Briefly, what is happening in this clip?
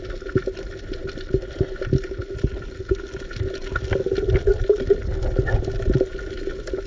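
Water gurgling and sloshing, with a low rumble, a steady hum and many scattered small clicks.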